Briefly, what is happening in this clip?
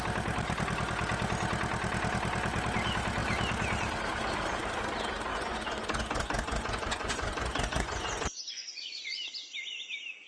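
Tractor engine running with a fast, steady chug.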